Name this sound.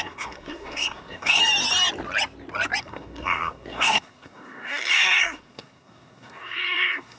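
animal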